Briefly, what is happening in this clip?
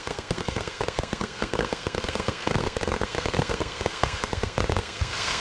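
Fireworks display finale.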